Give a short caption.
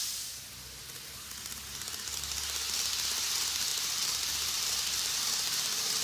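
N-gauge model train running on its track: a steady whirring hiss from the motor and wheels with a faint low hum.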